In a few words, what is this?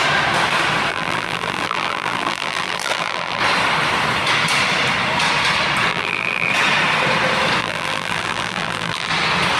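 hockey practice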